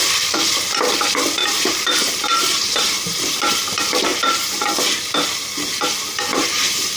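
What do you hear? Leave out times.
Wooden spatula stirring diced potatoes and sliced onions frying in hot mustard oil in a pressure cooker, with repeated scrapes and knocks against the pot over a light sizzle.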